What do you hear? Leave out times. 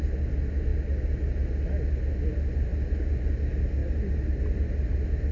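Steady, unbroken low engine rumble, with faint indistinct voices and a few faint short chirps over it.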